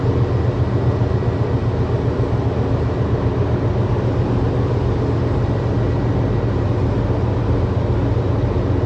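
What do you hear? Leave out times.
Steady low drone of a running engine, unchanging throughout.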